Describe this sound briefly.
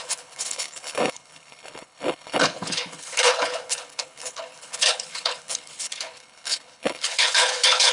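Aluminium extension ladder clanking and rattling as it is carried and stood up.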